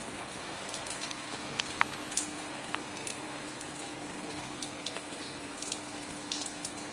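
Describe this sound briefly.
Rain and water dripping off a steel bridge girder.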